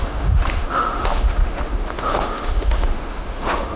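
Footsteps of someone walking through tall grass on stony ground, several uneven steps with the grass rustling.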